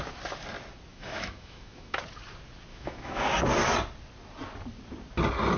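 Cardboard packaging being handled: one sharp knock and scrape of cardboard a little past halfway, with quieter rustles and taps near the end.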